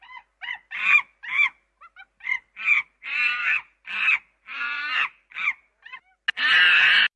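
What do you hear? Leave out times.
Primate calls.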